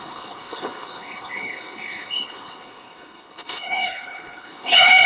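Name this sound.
peacock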